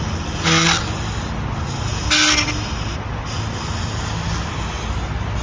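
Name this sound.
cedar wood instrument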